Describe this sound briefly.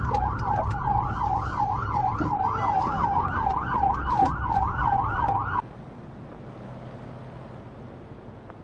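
Police siren in a fast yelp.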